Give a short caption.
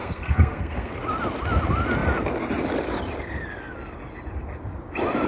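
Traxxas Rustler RC truck's electric motor whining in several surges as it is driven and throttled on and off, over the rustle of its tyres on dirt.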